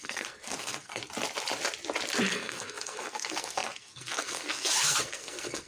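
Plastic bubble mailer crinkling and rustling as it is torn open at one end and handled, with many small crackles and a louder burst of crinkling about four and a half seconds in as the paper-wrapped canvas roll is slid out.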